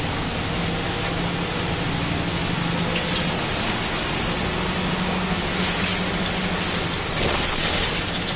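Inside a moving route bus: the diesel engine's steady drone with road noise. A brief louder rushing noise comes about seven seconds in.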